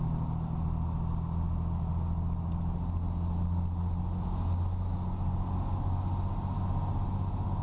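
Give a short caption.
A Federal Q mechanical siren on a 2003 Pierce Dash fire truck winds down slowly over the truck's engine and road noise.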